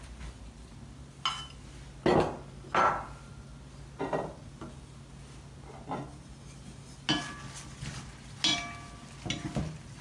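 Scattered knocks and clinks of wooden salad utensils against a glass bowl and of serving tongs and a spoon set down among ceramic plates, about nine in all at uneven intervals. The loudest, about two and a half seconds in, and another near the end ring briefly.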